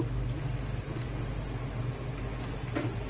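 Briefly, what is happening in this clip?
Aquarium air pump humming steadily as it drives the tank's filter, with a few light clicks and taps on top.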